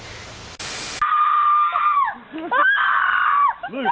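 A short burst of hiss, then a child wailing: two long, high cries, each held and then falling away in pitch.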